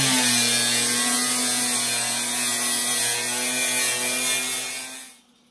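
Electric angle grinder with an abrasive disc grinding along the welded seam of a sheet-steel door-skin patch panel: a loud, steady grinding hiss over the motor's hum. It stops suddenly about five seconds in.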